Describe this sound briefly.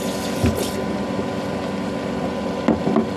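Kitchen tap running in spells, with clusters of sharp clicks as eggs are cracked on the rim of an earthenware ttukbaegi pot.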